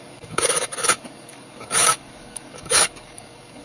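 Cordless drill-driver running in short bursts, about one a second, driving screws into a washing machine clutch assembly.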